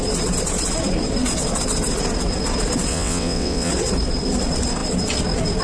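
Black oil pastel scratching faintly on paper in short shading strokes, over a steady high-pitched whine.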